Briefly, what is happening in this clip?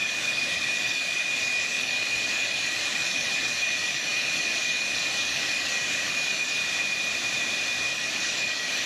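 English Electric Lightning jet fighters' Rolls-Royce Avon turbojets running at ground idle: a steady loud rush of noise with a constant high-pitched whine on top.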